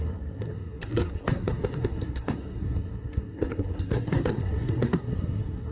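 Aerial fireworks shells bursting overhead: about a dozen sharp bangs at irregular intervals, over a steady low rumble.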